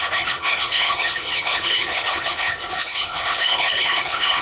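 A utensil stirring and scraping around a speckled granite-coated non-stick pan of white sauce, milk being worked into a butter-and-flour roux. The strokes are quick and continuous.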